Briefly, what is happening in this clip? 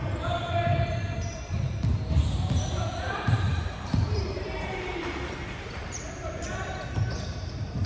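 Basketball bouncing on a hardwood court, with repeated short thuds that echo in a large gym hall. Players' voices talk and call out over it.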